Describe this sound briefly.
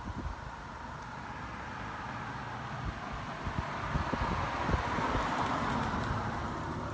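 A car passing along the street.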